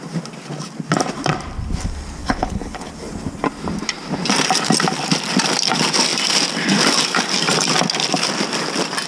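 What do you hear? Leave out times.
Climbing gear, rope and spray-paint cans being handled and packed into a backpack on snow: irregular rustling of bag fabric with many sharp knocks and clinks.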